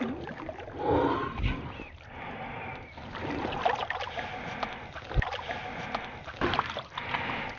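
Shallow river water splashing and sloshing as a pike is released by hand and swims off, with several irregular swishes. Near the end a hand swishes in the water.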